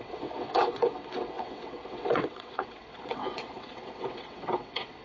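Scattered light knocks and clicks as the Gina K Intri-Cut embossing machine and its platform, embossing folder and cutting mat are worked and handled. The loudest knock comes a little past two seconds in.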